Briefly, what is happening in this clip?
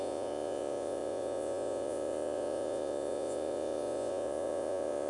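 DeWalt 60V cordless air compressor running steadily, inflating a freshly patched car tire.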